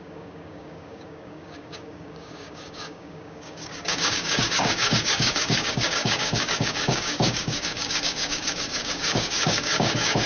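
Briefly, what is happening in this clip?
Hand sanding of a varnished southern yellow pine box with a sanding sponge block: quick back-and-forth scrubbing strokes in four bouts.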